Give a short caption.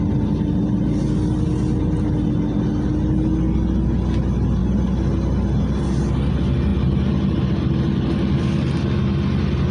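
Inside a moving LiAZ 5292.67 city bus: its Weichai WP7NG280E51 compressed-natural-gas engine and drivetrain running under way.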